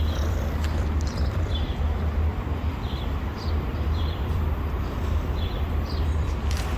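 Steady low rumble with a small bird's short, high chirps repeating every half second or so.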